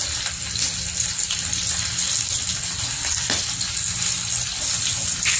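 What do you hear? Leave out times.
Pork belly and ham slices sizzling in a grill pan: a steady hiss of frying fat, broken by scattered sharp pops of spattering grease.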